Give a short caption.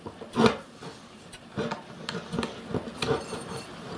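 Steel parts of a model locomotive gas burner clinking, scraping and knocking as a steel mounting plate is worked off a row of steel burner tubes and the pieces are set down on a wooden bench.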